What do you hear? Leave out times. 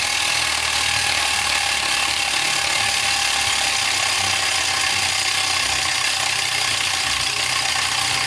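Electric drill converted into a cutter with a cutting disc, running at full speed and grinding through a thick iron bar.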